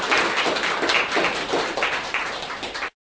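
Audience applauding, many hands clapping, cutting off suddenly about three seconds in.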